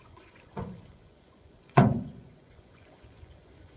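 Two hollow knocks on a canoe's hull. The first is moderate, a little over half a second in. The second, about halfway, is loud and sharp with a short low ring. Faint water dribbles and clicks come near the end.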